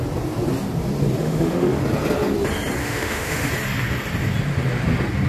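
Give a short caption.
Egg and sauce sizzling in a hot wok.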